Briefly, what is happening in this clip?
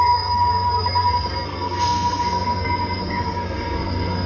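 New Mexico Rail Runner commuter train passing, its wheels giving a steady high squeal over a rumble that grows louder.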